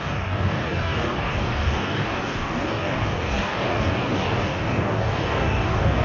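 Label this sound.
aircraft engine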